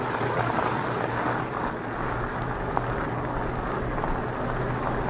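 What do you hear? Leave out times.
Wind rushing over the microphone and tyres rolling over a rough track while riding an electric mountain bike.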